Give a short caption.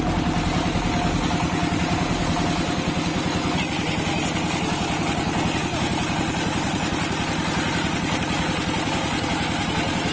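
Shallow-machine single-cylinder diesel engine running steadily, driving a mustard oil expeller.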